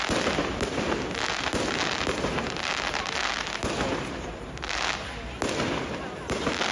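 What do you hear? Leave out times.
Fireworks going off: about ten sharp bangs, irregularly spaced, over swells of dense crackling.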